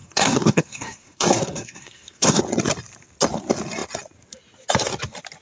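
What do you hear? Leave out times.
Pickaxe chipping at old cement and the rock beneath it.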